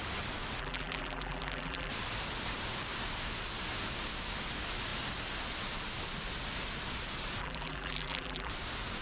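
A tall waterfall falling onto rocks: a loud, steady rush of water with a deep low rumble underneath.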